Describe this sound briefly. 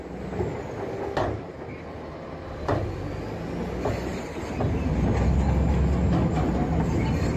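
Diesel engine of a Shacman dump truck running while its bed tips up to unload soil.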